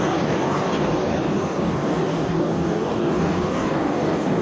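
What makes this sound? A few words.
metro train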